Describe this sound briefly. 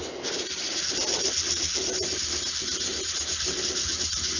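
800-grit wet/dry sandpaper wet-sanding a bronze-filled PLA 3D print.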